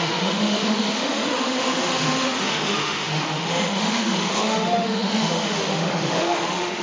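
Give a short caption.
Several 1/5-scale radio-controlled short-course trucks racing, their two-stroke petrol Zenoah engines constantly revving up and down over one another, heard in a large indoor hall.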